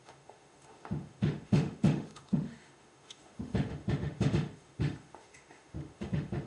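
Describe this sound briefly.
A baby's hands slapping and banging on a high-chair tray.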